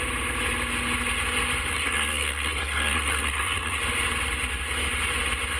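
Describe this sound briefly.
2007 Harley-Davidson Fat Boy's Twin Cam 96 V-twin engine running at a steady cruise while riding, heard from a handlebar-mounted camera.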